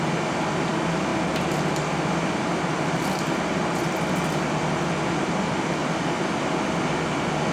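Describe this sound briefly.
Steady ventilation noise, like an air conditioner or fan, fills the test room.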